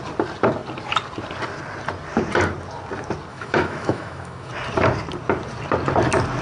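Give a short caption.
Irregular sharp clicks and knocks with rustling in between, from hands handling a small plastic cup stuffed with fresh leaves.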